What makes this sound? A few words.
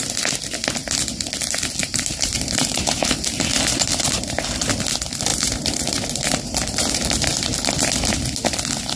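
brush fire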